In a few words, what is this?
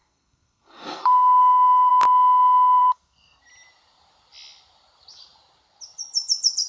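test tone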